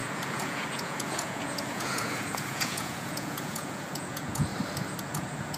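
Motorcycle turn-signal flasher ticking faintly in a steady, fast rhythm while the custom LED bar-end indicators blink.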